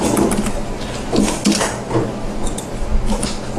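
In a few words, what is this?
computer mouse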